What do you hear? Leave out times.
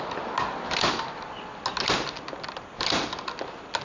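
Slide-hammer puller working the stock bar-end weight out of a KYMCO KRV180 scooter's handlebar.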